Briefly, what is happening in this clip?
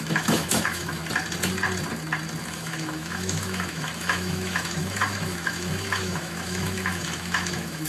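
Pedal-driven generator made from a Fisher & Paykel Smart Drive washing-machine motor, running with a hum that swells and eases in a regular rhythm with the pedal strokes, while the bike chain and derailleur tick over the sprockets.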